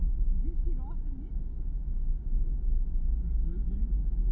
Middelkerke, Belgique - I can hear it monument
Every year on the coast, there's an artistic festival called Beaufort. During this time in Westende, an artist made two gigantic metallic megaphones. Anyway you can see it on google aerial view. This work of art is called "I can hear it". I recorded the sea inside. The low-pitched sounds are extraordinarily amplified.
16 November 2018, ~15:00